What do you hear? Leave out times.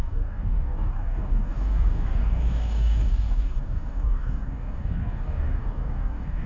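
Car driving on a city street.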